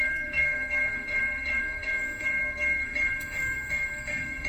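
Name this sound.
crossing bell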